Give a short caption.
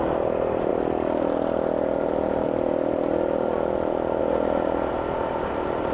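Motorcycle engine running under way, its pitch rising and falling as the throttle is rolled on and off through the bends.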